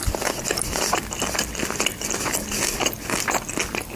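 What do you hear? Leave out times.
Close-miked chewing of a mouthful of sushi roll: a steady run of small mouth clicks and smacks.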